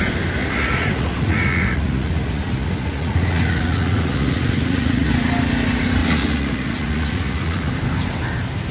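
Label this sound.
crow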